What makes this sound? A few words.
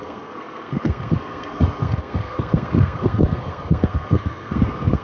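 keyboard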